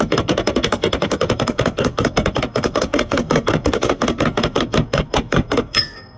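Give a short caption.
Makeshift drum solo.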